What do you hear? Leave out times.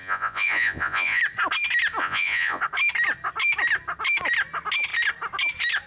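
Grey francolin (teetar) calling.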